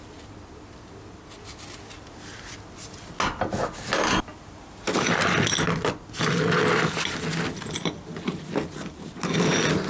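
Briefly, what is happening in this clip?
Rusty steel parts of a manual chain hoist being handled and taken apart by hand: irregular metal clinks, scrapes and rattles.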